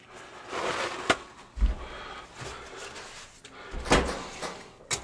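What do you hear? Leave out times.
Handling noise at a drain cleanout: a paper towel rustling as it is draped over the cleanout, and about five sharp clicks and knocks as Knipex pliers are set on the cleanout plug.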